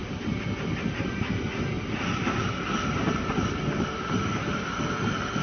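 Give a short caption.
Oxy-fuel torch flame rushing steadily as it heats an A/C hose fitting for silver brazing.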